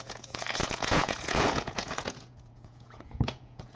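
A trading-card pack wrapper being torn open and crinkled by hand: about two seconds of crackling and rustling, then a single light click.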